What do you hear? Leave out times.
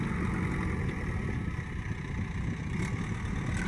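JCB 3DX backhoe loader's diesel engine running while working the loader.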